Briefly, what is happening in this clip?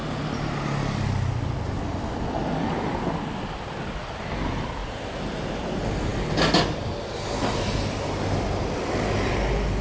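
Road traffic.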